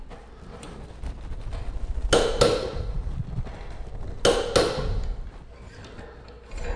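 Torque wrench set to 80 foot-pounds clicking over at its set torque twice, each time a sharp double metallic click with a brief ring, as a rifle action is tightened onto its barrel; a fainter click follows near the end.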